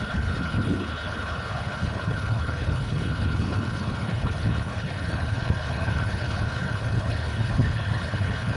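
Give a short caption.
Claas Lexion 770 TT tracked combine harvester working a rapeseed field at a distance: a steady low engine rumble.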